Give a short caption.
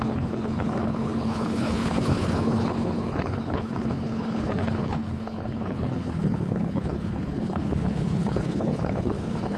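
Motorcycle engine running at riding speed, its drone shifting a little in pitch with the throttle, under heavy wind noise on the microphone.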